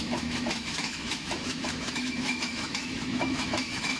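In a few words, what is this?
train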